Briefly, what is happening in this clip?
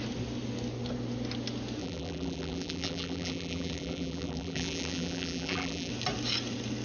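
Oatmeal breakfast patties sizzling steadily in a frying pan, with scattered light scrapes and taps of a fork against the pan.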